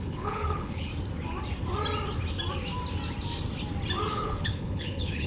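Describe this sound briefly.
Spur-winged lapwing calling faintly.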